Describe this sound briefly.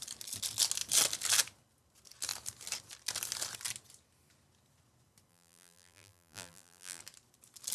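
Trading card packs being torn open.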